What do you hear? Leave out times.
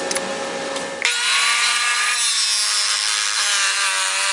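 A 10-inch wet tile saw with a Beast porcelain diamond blade cuts through hard porcelain tile.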